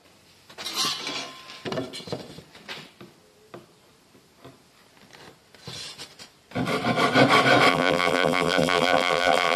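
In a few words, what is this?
handsaw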